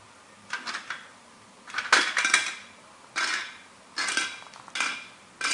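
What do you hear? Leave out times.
Timberland boots stomping on a vintage plastic kit model car, the brittle plastic cracking and clattering as a body panel breaks off. A series of sharp cracks.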